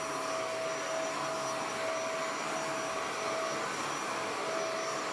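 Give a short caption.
Raycop UV bedding vacuum cleaner switched on: short beeps.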